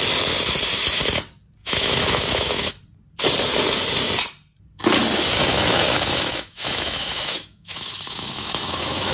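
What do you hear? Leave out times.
Spider-Man Super Web Slinger toy spraying web fluid, a silly-string-type aerosol.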